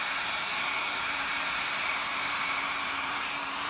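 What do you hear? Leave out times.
Heat gun running on its highest fan setting with a small nozzle attachment, blowing hot air over wet epoxy resin: a steady rush of air with a motor hum and whine.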